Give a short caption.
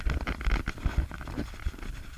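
Dog sled runners sliding over snow on a moving sled, with knocks of the sled frame and rustling of the sled bag close to the microphone.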